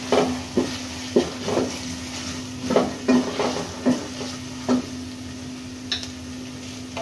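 Wooden spatula stirring and scraping fried onion and chili powder around a pot of hot oil, over a steady sizzle. The strokes come about twice a second for the first five seconds, then only twice more near the end.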